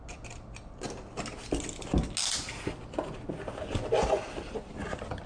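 Utility knife slitting the seal of a small cardboard box: a run of scratchy scrapes and small clicks, with one loud, sharp rasp nearly two and a half seconds in as the blade cuts through.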